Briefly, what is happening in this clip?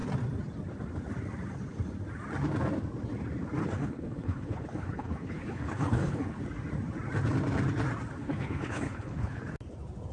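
Norry (Cambodian bamboo train) running along the rails: a steady, loud rumble of the wheels and platform on the track, with wind buffeting the microphone.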